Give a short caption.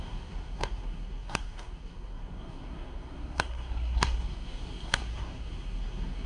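A small knife's blade tapping on a plastic cutting board as shallots are diced.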